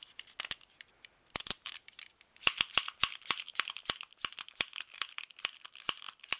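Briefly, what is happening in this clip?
Close handling noise from a small plastic Nerf pocket blaster and its foam dart being turned over in the fingers.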